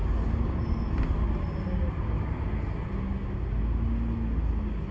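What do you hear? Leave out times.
Bus engine running with a heavy road rumble, heard from inside the bus.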